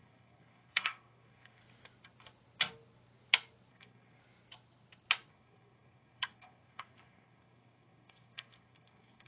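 Irregular sharp clicks and taps of LEGO plastic as a rubber-band crossbow built from LEGO bricks is handled and its band worked on the mechanism; the loudest clicks come about three and a half and five and a half seconds in.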